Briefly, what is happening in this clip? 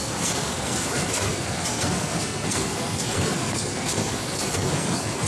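Packaging line running: the belt conveyors of a checkweigher and the packing machine feeding it make a steady mechanical clatter.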